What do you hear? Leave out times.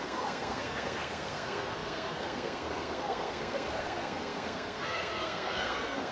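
Swimmers splashing through a race in an indoor pool, a steady wash of water noise, with spectators' shouts rising above it several times.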